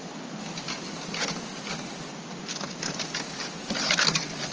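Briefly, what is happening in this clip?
Eastern gray squirrel's claws scratching on a wooden fence and concrete in short scrabbling bursts.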